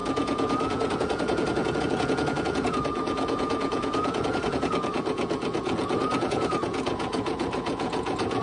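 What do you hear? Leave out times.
Brother PE800 embroidery machine stitching a design.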